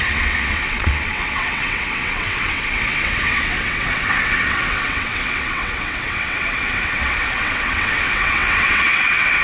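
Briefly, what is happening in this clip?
Bicycle tyres rolling on pavement, carried strongly through the camera mount, with wind on the camera's microphone.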